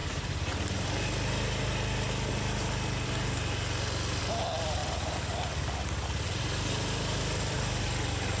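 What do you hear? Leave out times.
Small motorcycle engine running steadily while riding, with wind and road noise over it.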